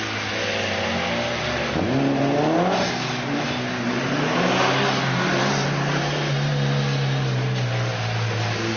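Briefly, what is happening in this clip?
Mitsubishi Lancer Evolution's turbocharged 2.0-litre four-cylinder engine revving up and down again and again while the car slides on a flooded skid pan, with the hiss of water spray off the tyres.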